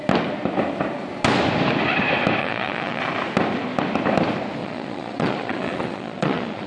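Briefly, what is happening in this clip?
Fireworks display going off.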